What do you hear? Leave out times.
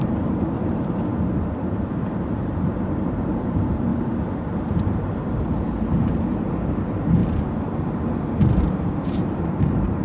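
Road and engine noise inside a moving car's cabin: a steady low rumble of tyres and engine, with a few short knocks now and then.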